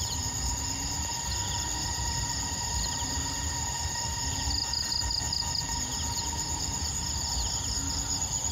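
Evening chorus of insects, crickets among them: a steady high-pitched buzz, with a louder pulsing trill for about a second about four and a half seconds in.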